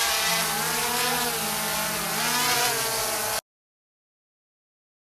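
DJI Spark mini quadcopter hovering close by, its four propellers giving a steady buzzing whine that wavers slightly in pitch as the motors adjust. The sound cuts off suddenly a little over three seconds in.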